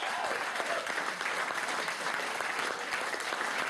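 Audience clapping and applauding steadily.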